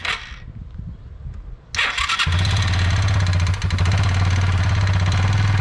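Kawasaki Bayou 220 ATV's single-cylinder four-stroke engine being started on the electric starter. A first attempt dies away within the first second; about two seconds in it turns over again, catches, and runs steadily.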